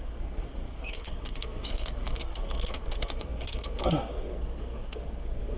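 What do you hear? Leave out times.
Metal jingling and rattling in quick irregular runs, like keys or loose metal parts shaken by a moving vehicle, over a low steady drone.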